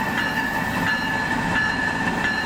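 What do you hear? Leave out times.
Norfolk Southern GE Dash 9-40CW diesel locomotive running at speed alongside, a steady engine and wheel noise with a high whine and a faint even ticking.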